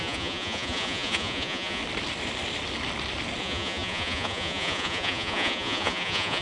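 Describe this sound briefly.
Steady crackling hiss of riding a bicycle, with scattered light clicks.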